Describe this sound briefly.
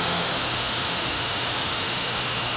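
13-inch Touch Bar MacBook Pro cooling fan running at full speed.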